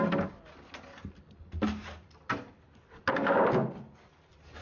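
Marine plywood bulkhead panels being handled and stood against one another: several wooden knocks. The loudest comes a little past three seconds in and runs into a short scrape of board on board.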